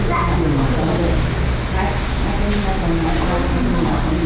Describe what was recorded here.
in the station hall, Traffic Sound, Sony PCM D50+ Soundman OKM II